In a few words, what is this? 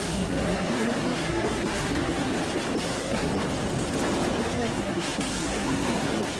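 freight train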